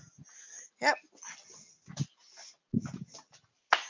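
A dog making several short, separate sounds with quiet gaps between them.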